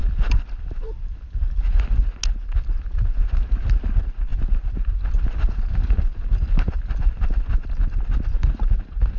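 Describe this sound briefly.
Action camera strapped to a running dog's back, jolted by every stride: a rapid, continuous pounding and rubbing of fur and harness against the camera housing.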